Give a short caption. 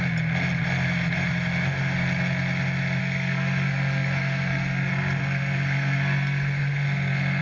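Piranha off-road buggy's engine running steadily at cruising speed, heard on board, its pitch shifting slightly a few times as the speed changes.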